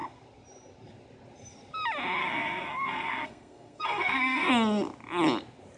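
Bull terrier whining and moaning in four drawn-out, wavering calls: a short one, a long one of about a second and a half, another with falling pitch, then a short one.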